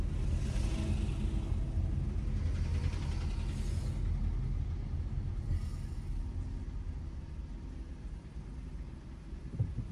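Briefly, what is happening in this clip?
Low rumble of a car driving slowly in city traffic, heard from inside the cabin.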